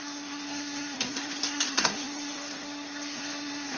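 Soft rustling and handling as a cloth lining is folded over cheese curd in a plastic mould and pressed down by hand, with a few light taps, over a steady hum.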